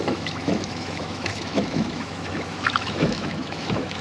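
Small waves slapping and lapping irregularly against a small boat's hull, with a steady low hum beneath.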